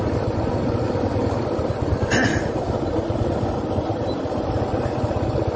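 Vehicle driving along a road at speed: a steady engine and road rumble, with a short burst of noise about two and a half seconds in.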